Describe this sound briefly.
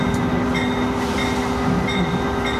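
A locomotive air horn heard from inside the cab.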